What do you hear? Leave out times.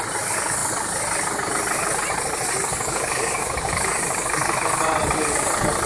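Zetor tractor engine running steadily, powering a McHale bale wrapper as it wraps a round bale in plastic film.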